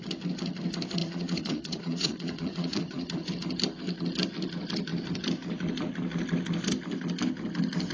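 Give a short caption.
Small homemade solenoid engine running steadily, its plunger snapping in and out of the coil as the crank turns: a fast, even mechanical clatter of rapid clicks.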